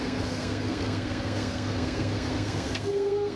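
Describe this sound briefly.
Cab of a CFR 060-DA (LDE2100) diesel-electric locomotive under way: its Sulzer diesel engine running steadily with a constant low hum, over the rumble of wheels on rail.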